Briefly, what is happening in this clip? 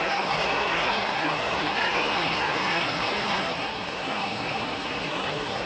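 Jet airliner engines running: a steady, loud rushing noise with a high whine.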